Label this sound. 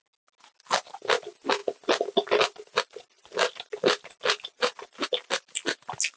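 eating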